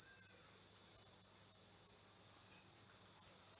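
A steady, shrill, high-pitched drone with no breaks, like a continuous cricket trill, over a faint low electrical hum.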